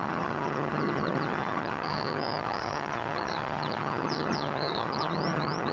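Distant steady rumble of an Embraer 195's twin GE CF34-10E turbofan engines on its takeoff roll. From about one and a half seconds in, small birds chirp over it in quick, high, mostly rising notes.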